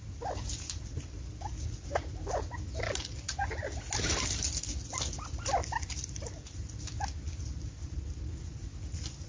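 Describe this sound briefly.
Spurfowl pecking seed from a plastic feeder and stepping and scratching in dry leaf litter: a scatter of small irregular taps and rustles.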